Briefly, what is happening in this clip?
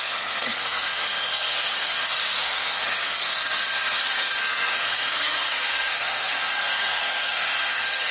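Skin Research Institute StyleWrap 4-in-1 hot-air dryer brush running with a curling barrel attachment.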